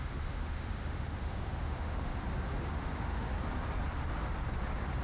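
Steady low background rumble of outdoor street traffic, with no distinct events.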